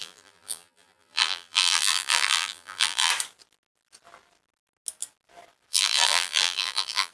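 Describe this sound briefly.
Small screwdriver clicking and scraping as it drives the tiny screws that hold a hard drive in a laptop's drive bay: irregular short clicks and scratchy bursts, with a sharper knock late on.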